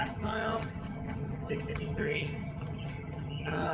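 A person's voice: three short, wavering vocal sounds without clear words, over a steady low outdoor background rumble.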